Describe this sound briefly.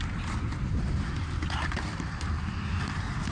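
Skateboard clattering on concrete: scattered sharp clacks of the board and wheels, over a steady low rumble of wind on the microphone.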